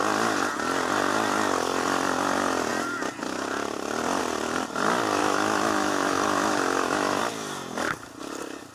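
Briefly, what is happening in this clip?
ATV engines under hard throttle on a steep hill climb, mainly the camera quad's Suzuki Z400 four-stroke single, its pitch repeatedly climbing and dropping with throttle and gear changes.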